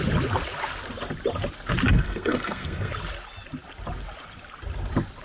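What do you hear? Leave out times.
Small boat drifting down a river, with water moving along the hull and occasional low thumps.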